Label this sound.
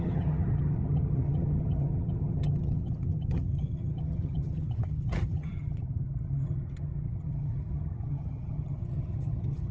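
car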